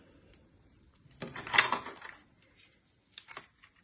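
Clear plastic egg carton crinkling and clicking as it is handled and string is threaded through a hole in it, with one louder rustle in the middle and a few light clicks near the end.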